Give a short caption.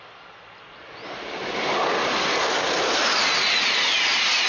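Double-deck TGV Duplex high-speed train passing at speed.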